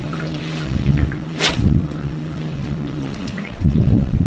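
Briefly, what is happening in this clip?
Boat trolling motor humming steadily in two spells.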